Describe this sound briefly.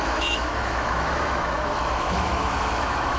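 Diesel engine of a UD Nissan Quester GWE 370 tractor unit running loud and steady as the truck pulls slowly past close by, hauling a lowbed trailer with a heavy excavator.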